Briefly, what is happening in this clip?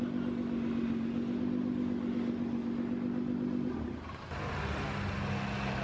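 Sports car engines and exhausts as cars drive off one after another, among them a Lamborghini Gallardo Superleggera pulling out and a Maserati GranTurismo passing.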